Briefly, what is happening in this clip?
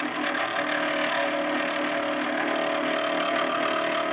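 NEMA 17 stepper motor whining steadily as it drives a 3D-printed plastic spur gear reducer and thrust-bearing base loaded with a 1 kg weight.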